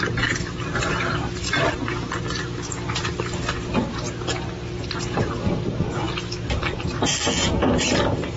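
A cat chewing and licking soft canned food: faint wet clicks and smacks. About seven seconds in there is a short, louder rustling burst.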